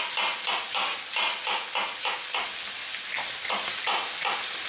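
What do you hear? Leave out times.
Kitchen knife slicing red bell pepper into strips on a wooden cutting board.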